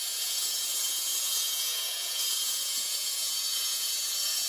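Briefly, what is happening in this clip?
Angle grinder with a water-cooled diamond disc cutting through a slate slab: a steady high-pitched whine over a gritty grinding hiss.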